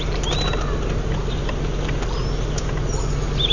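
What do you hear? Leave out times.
Forest birds chirping in short scattered calls over a steady low hum.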